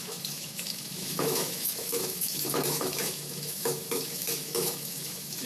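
Sliced onions and garlic sizzling in hot oil in a pan on a gas stove. From about a second in, a spoon stirs them round the pan with repeated clinks and scrapes against it.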